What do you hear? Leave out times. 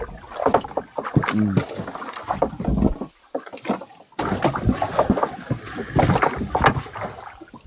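Repeated knocks and clatter aboard a small fishing boat, with a few brief vocal sounds between them.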